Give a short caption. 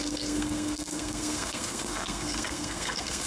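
A person chewing soft boiled khinkal dough and mutton with the mouth closed, making small wet mouth clicks.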